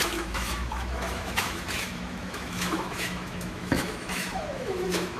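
Rain leaks dripping and splashing into buckets and onto a flooded concrete floor, in irregular drips over a faint steady hum. A short falling whine sounds about four and a half seconds in.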